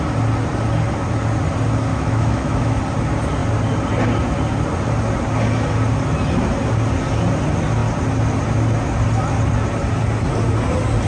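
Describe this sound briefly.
Passenger train coach of the Darjeeling Mail heard from an open door as the train pulls slowly out of a station: steady running noise over a constant low drone, with a few faint ticks.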